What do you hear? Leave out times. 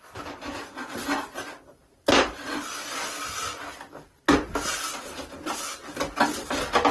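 Balsa model-aircraft wing parts being handled: several sharp wooden knocks and stretches of rubbing and scraping as a flap or aileron is worked off its pin hinges and set aside.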